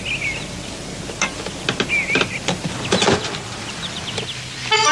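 A series of sharp clicks and knocks, the loudest about three seconds in, over faint bird chirps. Near the end a sustained pitched sound begins.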